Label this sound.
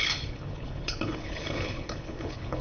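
stirring spoon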